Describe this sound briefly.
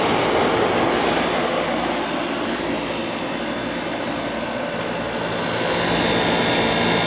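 1971 McGraw Edison Thomas Edison 6000 BTU window air conditioner running on cool: the fan blowing air over a steady compressor hum. The compressor runs smoothly and really quiet on its new mounts.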